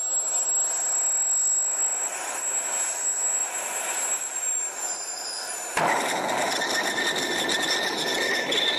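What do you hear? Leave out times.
Homemade turbojet engine on a jet go-kart running.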